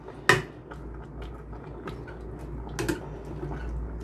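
Metal ladle clinking and scraping against a stainless steel pot while stirring chicken and bell peppers, with a sharp knock about half a second in and another about three seconds in, and light ticks between them.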